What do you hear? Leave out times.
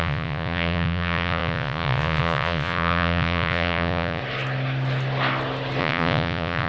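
Avro Lancaster's four Rolls-Royce Merlin V12 engines droning steadily in a flypast.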